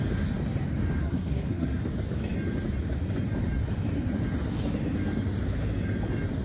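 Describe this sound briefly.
Tail end of a long, fast intermodal freight train of double-stacked container well cars rolling past.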